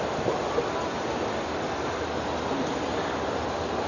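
Steady rushing background noise of a busy shopping mall, heard while riding an escalator, with a few faint clicks.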